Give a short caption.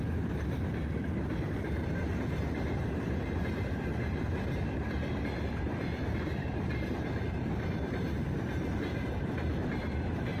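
Freight train of open-top gondola wagons rolling past close by, a steady rumble with the wheels clacking rhythmically on the rails.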